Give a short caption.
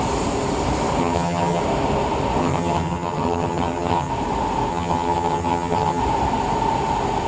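Cabin noise of a Siemens C651 metro train running at speed: a steady rumble from wheels and rails, with a whine from its GTO-VVVF traction equipment that slowly falls in pitch.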